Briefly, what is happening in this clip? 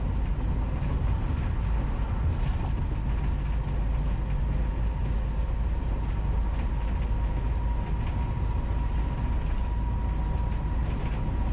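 Short bus cruising at highway speed, heard from inside the cabin: a steady engine and road rumble with light rattling and clicking from the body, and a thin steady whine over it.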